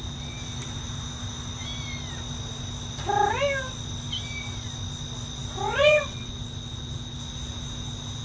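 A kitten meowing three times, each meow short with the pitch rising and then falling, spaced a few seconds apart.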